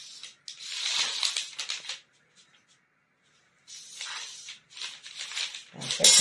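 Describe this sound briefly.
Hands rubbing and smoothing fabric and sliding a metal ruler across it: several bursts of dry rustling and scraping.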